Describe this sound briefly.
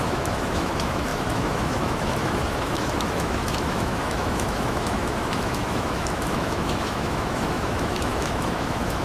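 Steady recorded rain: an even hiss with many scattered, sharp drop ticks.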